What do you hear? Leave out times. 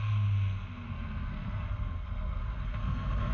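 Road vehicle's engine driving along: its pitch rises several times as it pulls through the gears and drops back at each change, over steady wind and road noise on an outside-mounted microphone.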